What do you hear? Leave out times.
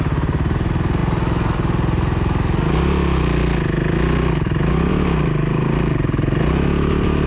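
Off-road motorcycle engines running as the bikes ride along, the engine note rising and falling with the throttle.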